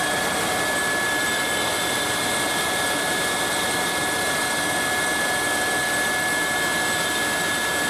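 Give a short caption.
Helicopter in flight heard from inside the cabin: a steady high engine whine of several tones over a dense rushing of rotor and airflow noise, as it slows on its approach to land.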